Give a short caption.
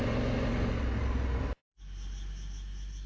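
Honda Africa Twin parallel-twin motorcycle running on the road, a steady engine and road rumble.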